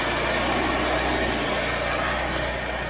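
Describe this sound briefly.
Pressure washer running, its high-pressure spray hissing against a garden tractor's steel frame over a steady low motor hum.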